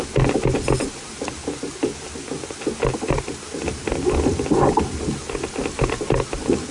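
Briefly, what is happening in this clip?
Water slapping against a fishing kayak's hull in an irregular patter of knocks and splashes.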